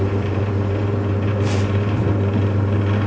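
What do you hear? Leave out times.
Metal lathe running with a steady motor hum while a twist drill cuts the flywheel's centre bore.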